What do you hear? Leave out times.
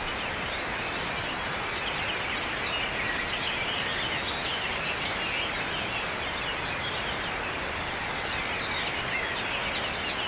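Mountainside ambience: many songbirds calling in a steady chorus.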